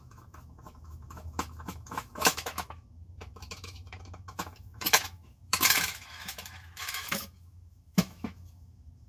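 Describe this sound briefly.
Irregular sharp metallic clicks and clinks of a screwdriver and small loose parts against a cast aluminum halogen security-light housing as it is taken apart.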